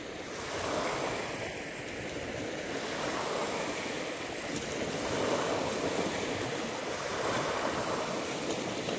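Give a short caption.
Small ocean waves breaking and washing up a pebbly shore.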